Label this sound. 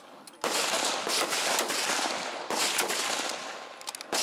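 gunshot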